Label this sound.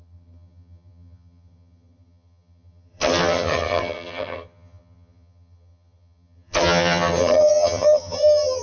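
explosion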